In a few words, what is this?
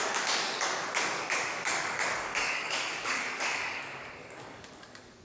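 table tennis ball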